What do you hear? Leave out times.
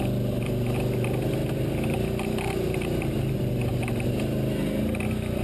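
ATV engine running steadily under changing throttle, its pitch rising and falling as it rides a rough dirt trail, with scattered clatter from the bumps.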